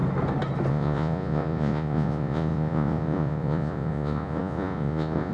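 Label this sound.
train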